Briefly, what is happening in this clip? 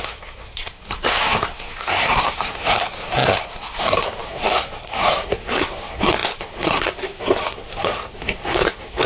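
A slab of frozen shaved ice with matcha powder crunching as it is bitten and chewed: a steady run of crisp crunches.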